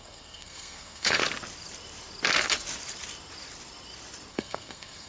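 Hands digging through loose soil and dry hay mulch, with two loud crunching rustles about one and two seconds in and a small click near the end. Insects keep up a steady high trill.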